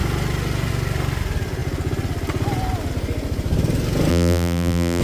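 A small engine running steadily with an even low pulse, a little louder for a moment about two-thirds of the way in.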